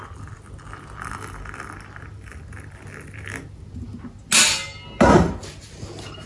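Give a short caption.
Hot water poured faintly from a kettle into a mug.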